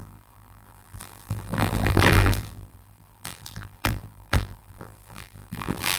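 Door of a Hotpoint NSWR843C front-loading washing machine being pulled open after the wash cycle has ended. A dull thud about two seconds in is the loudest sound, followed by a few sharp clicks from the door and its hinge.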